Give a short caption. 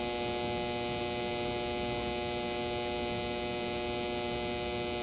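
GE dryer's buzzer sounding one steady, continuous buzz that starts and stops abruptly. This is the dryer's cool-down / wrinkle-care signal.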